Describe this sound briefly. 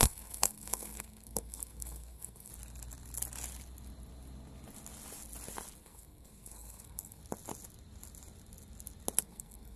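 Plastic bubble wrap crinkling and rustling as it is squeezed and cut open with scissors, with scattered sharp clicks.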